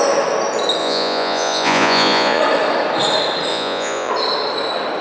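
Volleyball game in a large indoor hall: a ball impact about two seconds in and a weaker one about a second later, over a steady murmur of crowd voices, with short high squeaks.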